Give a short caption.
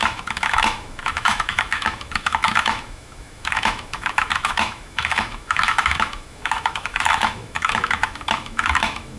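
Fast touch-typing on a Havit KB487L mechanical keyboard with linear red-style switches: a rapid, continuous run of key clacks at about 68 words per minute, broken by a few brief pauses.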